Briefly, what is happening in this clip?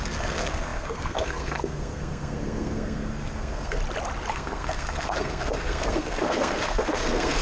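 An English setter swimming, heard close to the water from her back: water sloshing and splashing unevenly as her legs paddle.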